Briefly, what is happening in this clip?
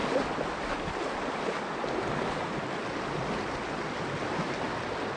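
Shallow, fast river water running over a rocky riffle: a steady rushing hiss.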